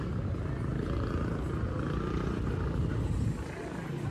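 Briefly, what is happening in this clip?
Outdoor street noise.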